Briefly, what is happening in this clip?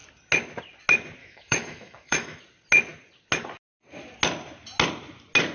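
Hand hammer striking a steel chisel into concrete, chipping it out.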